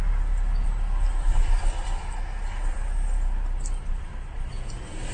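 London bus heard from inside the passenger cabin: a steady low rumble of engine and road noise, with a few faint ticks or rattles about three and a half seconds in.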